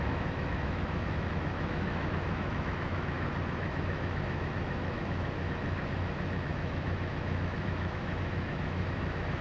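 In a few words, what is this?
mechanical hum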